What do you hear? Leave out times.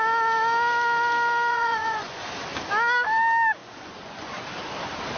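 Tsunami floodwater rushing through a town.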